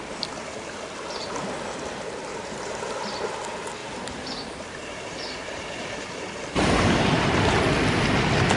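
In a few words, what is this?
sea waves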